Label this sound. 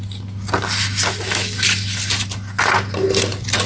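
plastic sheets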